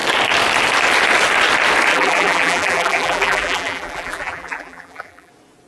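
Audience applauding. The clapping starts just after the beginning and dies away about four and a half seconds in.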